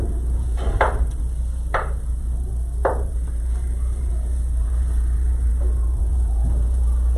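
Chalk tapping on a blackboard four times, about a second apart, as points of a graph are marked, over a steady low hum.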